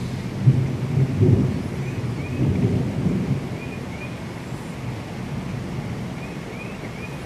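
Thunder rumbling over steady heavy rain. The rumble swells in a few rolls over the first three seconds or so, then dies away, leaving the even hiss of the rain.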